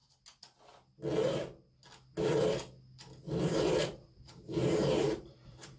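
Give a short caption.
Round chainsaw file rasping across the cutters of a Stihl 038's chain as it is sharpened by hand.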